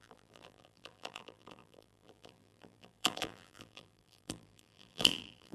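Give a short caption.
Small hard-plastic parts being handled and pressed together: a plastic-capped cable plug worked into its recessed socket on a TV's plastic back. There is light scraping and ticking throughout.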